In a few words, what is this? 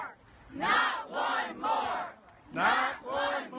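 crowd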